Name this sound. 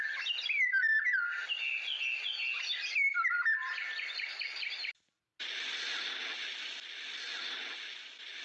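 bird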